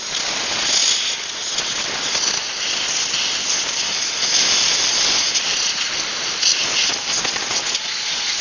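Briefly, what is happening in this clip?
Sandblaster nozzle spraying abrasive with a steady high hiss, with brief dips now and then as the blast is let off and resumed.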